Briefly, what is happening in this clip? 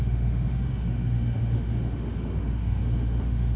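Electric Canada Line SkyTrain moving slowly: a steady low rumble and hum heard from inside the front of the train.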